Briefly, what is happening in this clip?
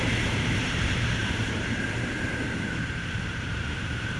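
Honda Tornado 250 single-cylinder four-stroke motorcycle engine running steadily under way, mixed with a broad rush of air.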